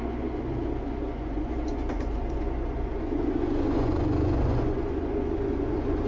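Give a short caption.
Tractor engine running, heard from inside the cab, with its speed rising and easing off a few times as the front loader works round hay bales. A few sharp clicks and clatters sound over it.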